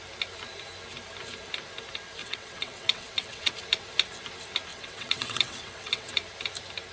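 Light, irregular clicking of metal parts as a clean-and-strip disc and its flange nut are turned by hand onto an angle grinder's spindle, roughly two to four clicks a second.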